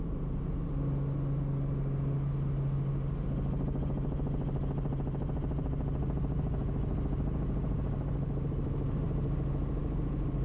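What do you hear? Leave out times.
Helicopter engine and rotor running steadily: a constant, unbroken drone with a steady low hum.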